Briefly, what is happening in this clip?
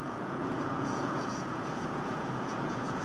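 A car driving on the highway, heard from inside the cabin: steady engine and tyre noise.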